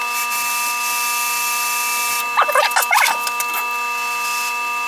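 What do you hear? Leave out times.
Hot air rework wand's blower running with a steady hum.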